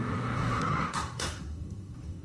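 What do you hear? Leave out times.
Egg shells knocked and cracked open over a small glass bowl.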